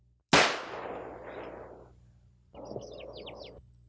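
A single gunshot about half a second in, with a long echoing decay. About three seconds in, birds chirp rapidly over a brief rush of noise.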